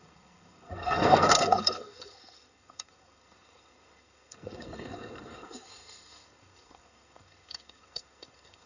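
Water gurgling and bubbling around a submerged camera: a loud rushing burst about half a second in, and a second, softer gurgle about four and a half seconds in.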